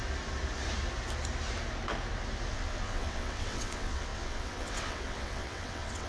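A handful of scattered single clicks of a computer mouse, the sharpest about two seconds in, over a steady low hum.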